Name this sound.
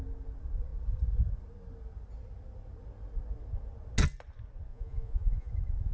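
air rifle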